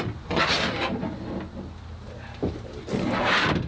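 A shelf scraping and knocking against the plastic wall panels of a storage shed as it is fitted onto its brackets: a sharp click at the start, a short rub just under a second in, and a longer, louder scrape a little after three seconds.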